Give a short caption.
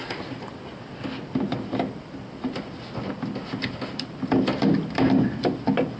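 Plastic clicks, knocks and rubbing as a replacement washer drain pump is pushed and twisted into its plastic housing to test the fit.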